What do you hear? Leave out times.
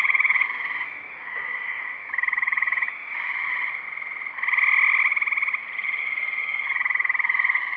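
Frogs calling at night.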